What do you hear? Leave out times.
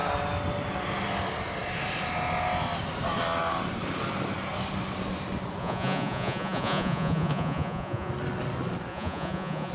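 Rally car engines under hard acceleration as the cars race past, pitch climbing through the revs and dropping at gear shifts.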